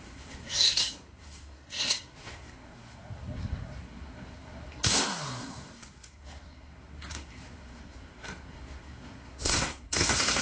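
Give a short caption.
Power impact wrench with a 17 mm socket working the drive pulley nut of a Yamaha NMAX 155 to loosen it. A few short bursts come first.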